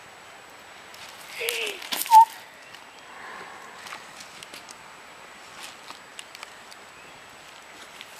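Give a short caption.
A child's feet scuffing and stomping on gravel.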